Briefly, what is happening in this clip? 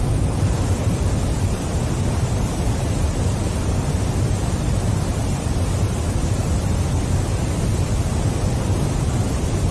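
Steady, even rushing noise with no separate events and no change in level.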